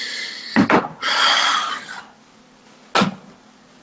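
Breathing close to a phone's microphone, two breathy hisses, with a sharp double knock about a second in and a single short knock about three seconds in, the small knocks of a phone or desk being handled.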